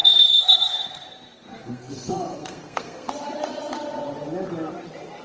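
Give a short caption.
Courtside voices shouting and calling during a basketball game, with a basketball dribbled on the hard court.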